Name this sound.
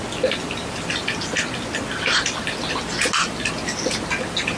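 handling noise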